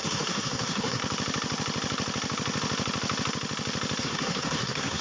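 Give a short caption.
Small single-cylinder diesel engine running steadily under load, driving a water pump, with the rush of water gushing out of the pump's discharge pipe over it.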